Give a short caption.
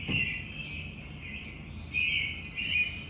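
Many small birds chirping at once in a dense, busy chatter.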